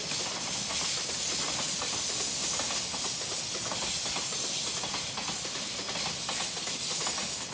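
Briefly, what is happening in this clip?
Container freight train behind an EF210 electric locomotive running past close by, its wagon wheels clattering rapidly over the rail joints.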